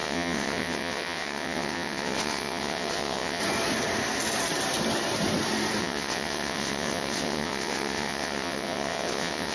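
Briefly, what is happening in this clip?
Corded stick vacuum running steadily over carpet.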